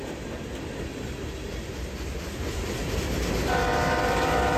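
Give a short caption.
Freight locomotive's multi-note air horn sounding blasts for grade crossings.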